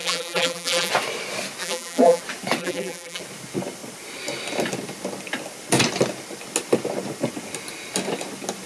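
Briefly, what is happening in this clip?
Model railway wagons being handled on the track by hand: a long run of irregular plastic clicks, knocks and light rattles.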